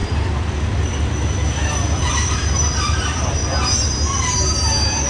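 Train wheels squealing on the rails: a steady high-pitched squeal, joined by wavering squeal tones partway through, over a constant low rumble.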